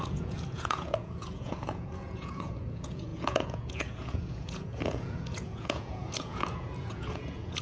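A piece of baked clay diya being bitten and crunched between the teeth, then chewed with the mouth closed: sharp, irregular crunches, now single and now in quick clusters.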